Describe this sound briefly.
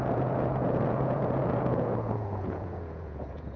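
Small outboard motor driving an inflatable boat along at speed: a steady engine drone under a loud rushing noise that swells now and then.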